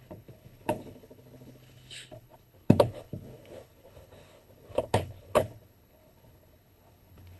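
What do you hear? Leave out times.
Irregular metallic clinks, taps and knocks of aluminum trim strips being handled on a plywood bench.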